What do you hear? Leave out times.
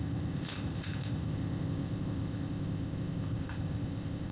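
A steady low hum, with a few sharp clicks and taps of metal multimeter probe tips touching the components and pads of a circuit board.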